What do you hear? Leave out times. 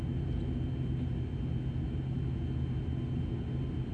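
An ATR-42's twin turboprop engines and propellers heard from inside the cabin while the aircraft taxis: a steady drone with a strong low propeller hum and a thin steady high whine above it.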